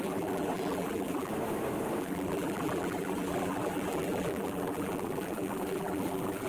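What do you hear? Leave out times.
Steady in-flight jet aircraft noise: an even rushing drone of engines and airflow with a steady hum running under it.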